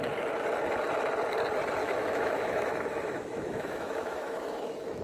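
Longboard wheels rolling steadily over rough asphalt.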